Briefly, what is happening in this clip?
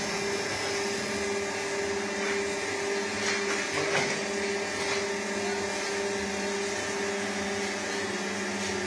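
A double-side auto-feeding box cutting machine running.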